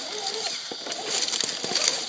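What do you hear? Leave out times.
Modified Axial SCX10 scale RC rock crawler on 2.2 Swamper tyres creeping over loose riverbed rocks: irregular clicks, knocks and crunches of tyres and stones.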